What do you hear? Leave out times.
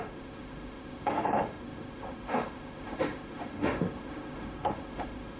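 Irregular light clicks and knocks from hands working at the underside of an amplifier's metal chassis and circuit board, about ten in all.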